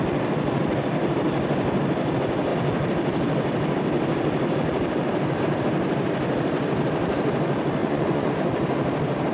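Steady, unbroken cockpit noise of a jet in flight, engine and rushing airflow, heard from inside the cockpit.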